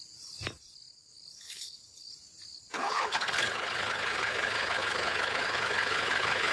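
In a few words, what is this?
tractor engine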